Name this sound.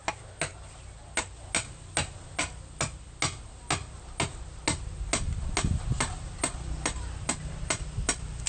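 tapping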